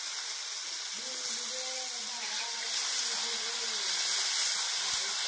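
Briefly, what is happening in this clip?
Masala of tomato, ginger-garlic paste and turmeric frying and sizzling in a black metal kadai as it is stirred with a spatula.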